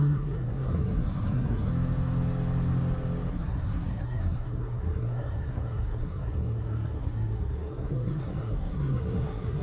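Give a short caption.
Yamaha Tracer 900's three-cylinder engine running under way, its pitch rising and falling with the throttle and gear changes.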